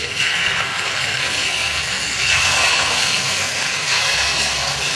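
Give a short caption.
Kue lumpur batter sizzling as it is poured into the cups of a hot aluminium mold on a gas stove.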